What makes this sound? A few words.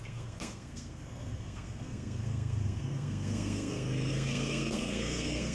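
vehicle engine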